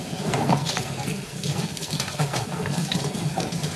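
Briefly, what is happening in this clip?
Tap water running into a stainless steel sink while plastic food boxes, lids and plates are rinsed by hand, with scattered small clinks and knocks of the dishes.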